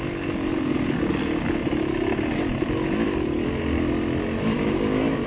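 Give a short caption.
Off-road dirt bike engine running hard on a trail ride, its pitch rising and falling constantly with the throttle.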